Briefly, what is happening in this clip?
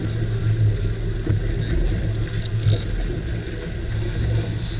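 Twin Suzuki 200 outboard motors idling in a steady low hum, with wind and water noise over it and a few sharp knocks on the boat.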